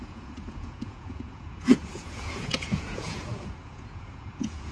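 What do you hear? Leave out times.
Small metallic clicks, taps and scrapes of a screwdriver turning screws in a plastic foot-pedal switch, with rustle and knocks from the plastic switch being handled.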